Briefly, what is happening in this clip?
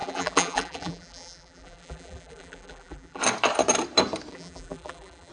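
Metal hand tool clicking and clattering against the steel base and height-adjustable feet of a Bosch built-in dishwasher as the feet are screwed up to raise the machine. There are three bursts of quick clicks with short pauses between them.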